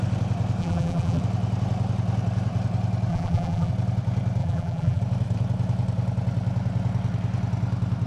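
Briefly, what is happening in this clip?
Harley-Davidson 103-cubic-inch fuel-injected V-twin idling steadily just after being started, with an even low throb. It is a good healthy sound.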